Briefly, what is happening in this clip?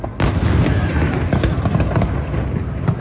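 Aerial fireworks bursting: a run of sharp bangs over a steady low rumble.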